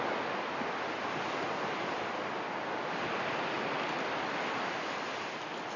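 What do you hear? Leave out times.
Steady wash of ocean surf breaking on a beach.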